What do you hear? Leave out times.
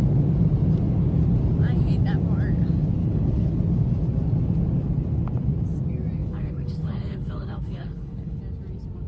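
Airliner cabin noise: jet engines running with a dense low rumble and a steady held tone.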